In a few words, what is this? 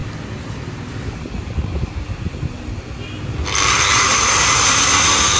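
angle grinder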